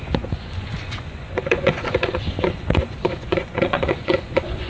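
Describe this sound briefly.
Scattered light clicks and taps of gloved hands handling parts at the front of the engine.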